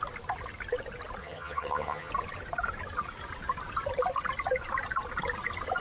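Creek water trickling and gurgling through open water between ice and sticks: a steady run of small, irregular bubbling notes.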